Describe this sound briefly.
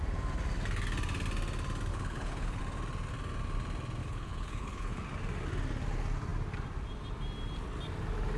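Street traffic: a steady rumble of vehicle engines and road noise.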